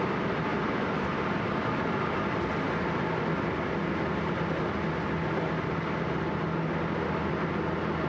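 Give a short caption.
Steady running noise inside a JR West 223 series 1000 electric multiple unit's motor car, from wheels on rail and traction equipment on the move.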